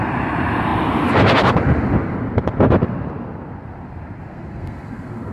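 A car driving past on the street, its tyre and engine noise fading away, with two quick clusters of sharp knocks in the middle.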